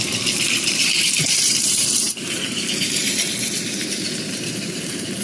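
AA-battery toy Thomas train running on plastic track, its small motor whirring under a steady rattle of plastic wheels and wagons.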